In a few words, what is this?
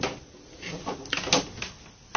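switch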